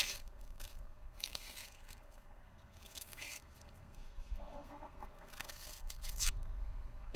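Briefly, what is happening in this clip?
Knife peeling dry onions: papery onion skins crackling and tearing in short bursts, with a few sharp clinks of dishes, one ringing briefly.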